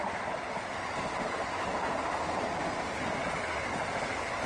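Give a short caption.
Amtrak passenger train running past at speed.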